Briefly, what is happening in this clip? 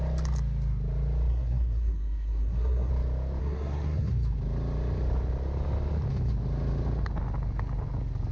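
An ATV engine running as it rides a sandy dirt trail, heard from on board, its pitch rising and falling as the throttle changes.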